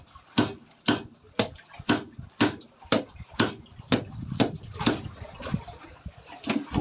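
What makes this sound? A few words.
machete chopping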